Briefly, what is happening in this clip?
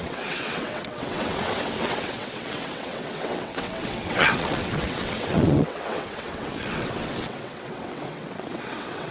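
Wind rushing over the camera microphone, with skis hissing through snow during a downhill run.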